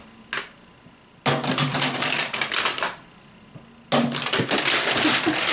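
A paper bag crinkling with plastic eggs clacking inside it as a hand rummages through it, in two bursts of about a second and a half each, with a single click about half a second in.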